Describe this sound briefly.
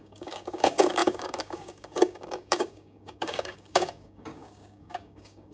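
Pink battery-powered toy washing machine running steadily.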